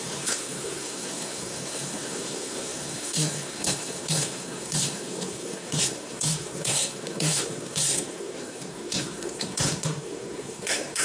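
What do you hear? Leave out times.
A metal utensil clanking irregularly against a wok as vegetables are stirred in boiling water to blanch them, over a steady hum.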